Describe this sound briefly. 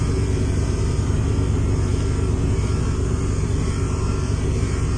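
Corded electric pet clipper with a 5FC blade running steadily, shaving a Persian cat's long white coat.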